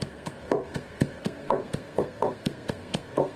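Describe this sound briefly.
A kitchen knife chopping vegetables on a cutting board.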